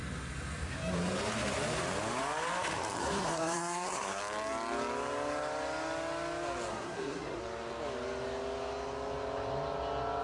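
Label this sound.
car engine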